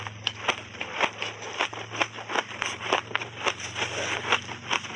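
Close-miked chewing of a mouthful of frozen shaved ice, a quick run of sharp crunches about four a second, over a faint low hum.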